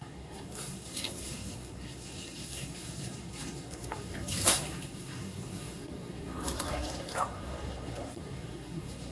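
Milk pouring from a carton into a stainless steel karahi, a steady stream splashing into the milk already in the pan. A sharp click comes about halfway through, and a smaller one later.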